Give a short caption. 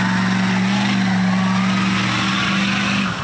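An off-road vehicle's engine run hard at high, steady revs.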